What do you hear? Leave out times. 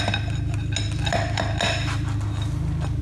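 Steel bar and chain clinking against the steel anchor pot in the floor as the bar is worked to center the pot's wedge.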